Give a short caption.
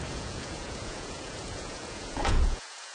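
Steady rain.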